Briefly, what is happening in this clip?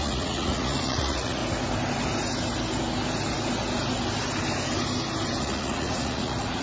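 Self-propelled forage harvester running under load as it chops a standing crop: a steady engine drone with an even rushing noise over it.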